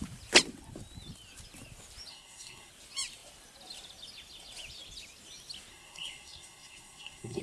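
Small wild birds chirping on and off, with one sharp click about half a second in and a run of low rustling thuds near the end.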